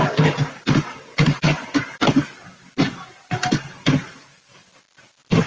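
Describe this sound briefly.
Computer keyboard keys being typed in quick bursts of clicks.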